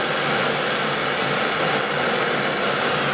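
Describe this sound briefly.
A hand-held gas torch burns with a steady hiss as its flame heats the radiator core so that solder will melt into a pinhole leak.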